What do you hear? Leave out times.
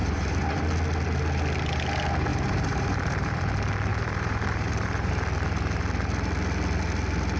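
Kawasaki EN500 Vulcan's parallel-twin engine running at a steady cruising speed, heard from on the moving bike, with wind noise rushing over the microphone.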